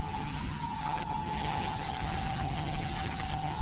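Humming whine from a Nacra 15 FCS's hydrofoils as the catamaran foils at speed, a single steady tone that sinks a little in pitch over a few seconds; its pitch follows boat speed, rising as the boat goes faster. Wind buffeting the microphone and rushing water make a heavy noise under it.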